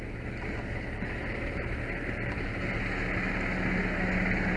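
Fire engine's diesel engine running as the truck pulls up alongside, growing steadily louder, with a steady low drone coming in near the end.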